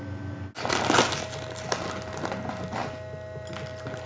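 A low hum, then loud crinkling and crackling close to the microphone about a second in, as hands handle a bowl and what looks like a wrapper, followed by irregular small clicks and rustles.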